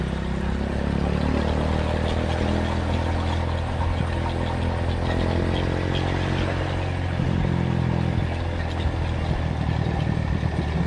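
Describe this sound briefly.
Honda Tiger motorcycle's engine running steadily as the bike is ridden along a road.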